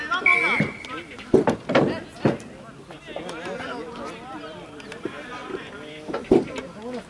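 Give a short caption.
Overlapping voices of players and onlookers talking and calling out around the pitch, with several loud shouts.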